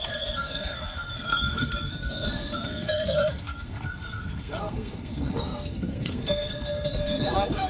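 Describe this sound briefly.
Bells on a crowding flock of goats and sheep ringing steadily, with bleats and the shuffling of the animals underneath.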